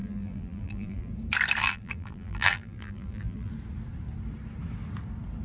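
Crackling handling noise: a short rustling crackle about one and a half seconds in, then a few small clicks and one sharp crack, over a steady low rumble of background noise.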